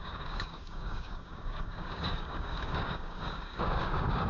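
Wind buffeting a handheld camera's microphone on a walk along a sandy path, with faint scattered ticks of footsteps. A stronger gust comes about three and a half seconds in, and near the end there is a rapid run of short squeaky chirps.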